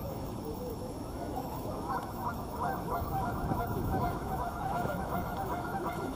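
Birds calling: many short, repeated calls start about two seconds in and keep going, over a steady low background noise.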